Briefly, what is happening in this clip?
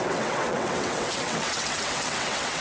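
Thunder from nearby lightning rolling in long rumbles over heavy rain. The rumbles swell and fade several times.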